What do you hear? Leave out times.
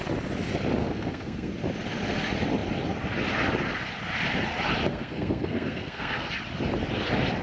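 Eurocopter helicopter flying display manoeuvres overhead: the beating rotor noise rises and falls as it banks and turns.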